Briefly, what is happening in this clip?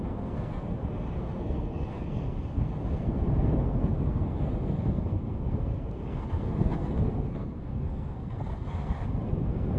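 Wind rushing over a body-worn camera's microphone while skiing downhill, mixed with skis sliding over packed snow. The rush rises and falls in loudness with the skier's speed.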